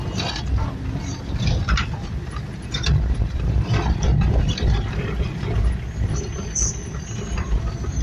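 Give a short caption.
Vehicle cabin noise on a rough gravel road: a steady low rumble from the engine and tyres, broken by frequent knocks and rattles as the vehicle jolts over stones and potholes.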